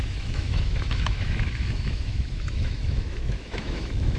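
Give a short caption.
Wind buffeting a helmet camera's microphone as a downhill mountain bike rolls fast over a dirt trail, with tyre noise and the knocks and rattle of the bike over bumps.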